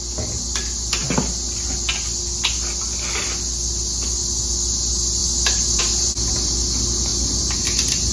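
Scattered sharp clicks from a torque wrench as the engine block's main bearing cap bolts are tightened to spec, over a steady high chirring of crickets.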